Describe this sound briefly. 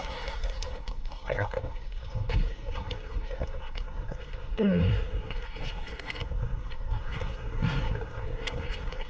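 Sea water sloshing and gurgling around an action camera bobbing at the waterline, with irregular louder splashes from a swimmer.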